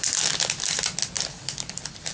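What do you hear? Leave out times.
Clear plastic wrapping crinkling and crackling in the fingers as a small wrapped packet is picked open.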